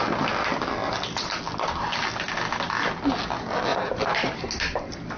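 Hard plastic toy packaging being handled and pried at: a busy run of clicks, rattles and crinkling.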